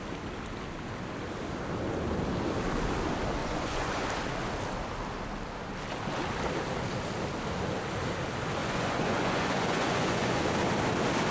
Jizazalay, Ponso no Tao - Small fishing port
Waves and tides, Small fishing port
Zoom H6 + Rode NT4